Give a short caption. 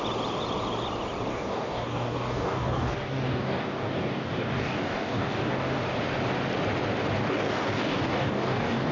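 Sea washing against a rock wall, with wind on the microphone and a steady low hum underneath.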